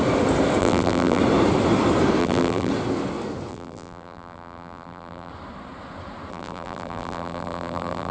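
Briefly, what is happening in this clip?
Long freight train of tank and container wagons rolling past, a steady rumble with wheels clacking over the rail joints.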